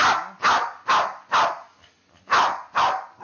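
Boston terrier barking: seven sharp barks, four in quick succession about half a second apart, then after a short pause three more. It is insistent demand barking, which the owner takes as the dog wanting to go back into the pool.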